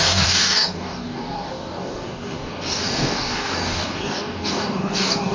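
A loud hiss that cuts off about a second in, then a truck engine running steadily, with short hisses around the middle and near the end.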